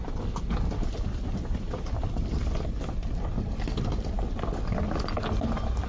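Car driving slowly over a rough dirt and gravel track, heard from inside the cabin: a steady low rumble with irregular knocks and clatters as the tyres hit stones and bumps, the sharpest knock about five seconds in.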